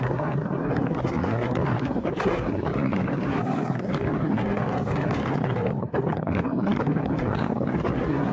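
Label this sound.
wind noise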